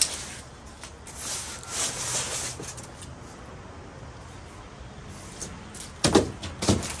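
Cardboard packaging being handled: rustling and scraping as a cardboard-wrapped aluminum radiator is pulled from its carton, then two loud thumps about half a second apart near the end as the empty box and the packed radiator are put down on concrete.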